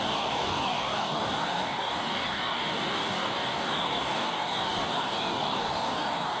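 Propane lance torch burning with a steady hiss as its flame is played across an oak board to scorch the surface.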